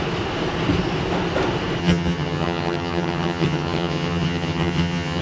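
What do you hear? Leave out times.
New York City Subway 2 train running, heard from inside the car: a steady rumble of wheels on rail with a few sharp clacks scattered throughout.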